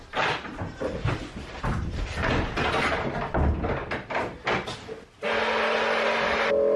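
Knocks and clatter of goat hooves on a wooden milking stand, then a goat milking machine's vacuum pump switched on about five seconds in, running steadily with a hum that comes in a second later and grows slightly louder.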